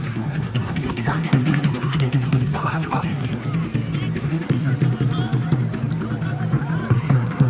Old Independence Stadium, Matero, Lusaka, Zambia - Zambia Popular Theatre Alliance in action…
Imagine 260 young people in intense movement in the empty stadium, drummers, contemporary and traditional dancers, acrobats, magicians…. You are listening to a bin-aural soundscape-recording of the Zambia Popular Theatre Alliance (ZAPOTA) rehearing for the opening of the Zone 6 Youth Sports Games…
The complete playlist of ZAPOTA rehearsing is archived here:
26 November